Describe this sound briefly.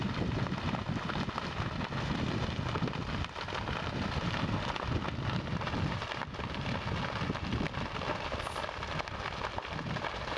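Grass and cedar fire burning.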